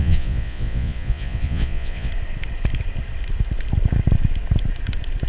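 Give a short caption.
Underwater sound picked up by a GoPro inside its waterproof housing: a muffled, uneven low rumble of water moving against the case, with scattered faint clicks and a thin steady hum higher up.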